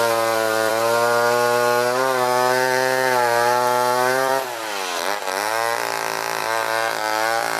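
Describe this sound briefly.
Homelite Super 66 two-stroke chainsaw cutting through a log at full throttle.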